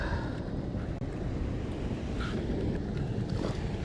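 Steady wind buffeting on the microphone over the rush of turbulent water churning below a dam's open flood gates.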